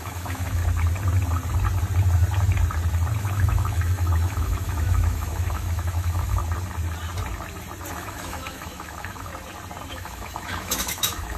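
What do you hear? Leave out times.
Rice-flour adai deep-frying in hot oil: a steady bubbling, crackling sizzle.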